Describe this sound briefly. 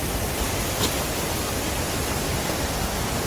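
Steady rushing of a mountain stream's water.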